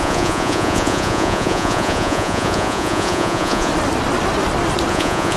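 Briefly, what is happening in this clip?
Steady rain falling, an even hiss with many scattered sharp drop ticks, unchanging throughout.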